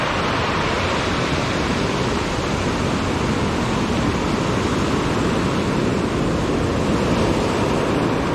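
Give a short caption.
Ocean surf breaking and washing up a beach as a steady rush with slow swells, with wind blowing on the microphone.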